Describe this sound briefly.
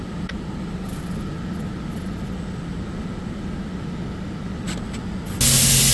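CNC milling machine spindle running at 8000 rpm, a steady hum, under a loud steady hiss of coolant spray from the nozzle, while a ball endmill finishes 316 stainless steel.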